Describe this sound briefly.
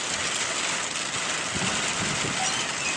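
Heavy rain pouring steadily, a dense unbroken hiss.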